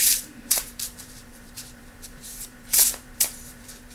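A gilt-edged oracle card deck being shuffled by hand: short swishes of the cards sliding, one just after the start and a couple about three seconds in, over a faint steady hum.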